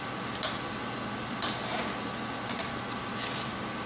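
Computer mouse clicking: two single clicks, then two quick double clicks, over a faint steady hum.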